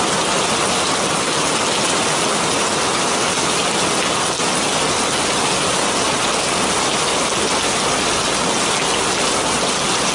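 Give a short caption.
Steady rain falling, with individual drops splashing on a wet surface.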